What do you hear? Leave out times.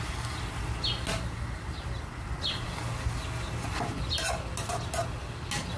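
Metal spoon scraping and knocking against an aluminium pan as chicken pieces are turned over, with short scraping squeaks and a light sizzle of the chicken browning.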